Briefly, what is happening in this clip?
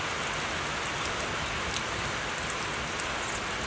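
Heavy rain falling steadily: an even hiss of rain on the surroundings, with the odd sharper drop tick.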